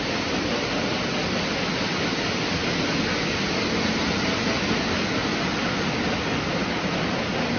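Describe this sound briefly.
Postwar Lionel O gauge trains rolling on tubular three-rail track: a steady, even rumbling whir of wheels and motors.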